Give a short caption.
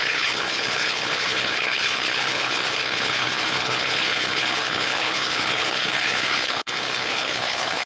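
Bosch Freak 18V impact driver hammering steadily under heavy load as it drives a 6-inch by 1/2-inch lag screw into a log round, with a few momentary breaks.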